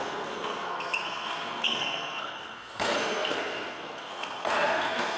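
Badminton rally: rackets hit the shuttlecock back and forth with a sharp crack about every second, and shoes give high squeaks on the court mat, echoing in a large hall.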